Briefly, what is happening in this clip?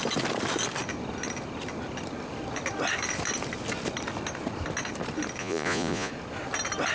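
Soldiers moving through undergrowth: grass rustling, footsteps, and rifles and gear clinking in scattered short clicks and crackles.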